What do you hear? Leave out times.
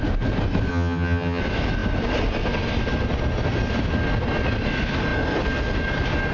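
Double-stack intermodal container cars of a long freight train rolling steadily past, steel wheels clattering over the rail joints, with a steady high tone running over it.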